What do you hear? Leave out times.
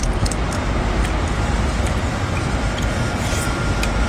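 Steady low rumble of outdoor background noise, with a few faint sharp clicks scattered through it.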